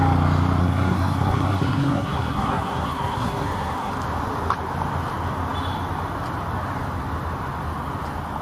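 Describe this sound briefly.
Steady road traffic noise.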